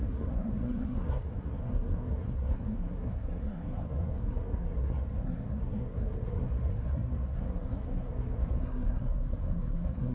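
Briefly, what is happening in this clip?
Mercedes Actros truck on the move: a steady low rumble of engine and road noise with an even hum over it.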